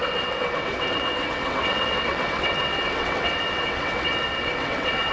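O-gauge three-rail model freight cars rolling past close by, a steady rumble and rattle of wheels on the track. A high beep repeats steadily, a little more than once a second.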